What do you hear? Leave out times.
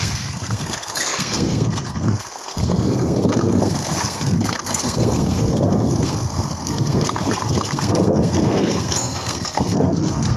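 Mountain bike rattling and jolting over a rough dirt trail: a loud, uneven rumble with clattering knocks and a few brief dips.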